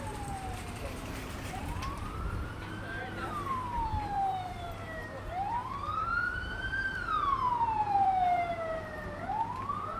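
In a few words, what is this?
siren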